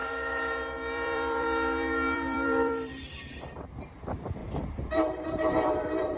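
A multi-tone train air horn sounds one long steady chord for about three and a half seconds. A few knocks and rail noise follow, then the horn sounds again in several short blasts.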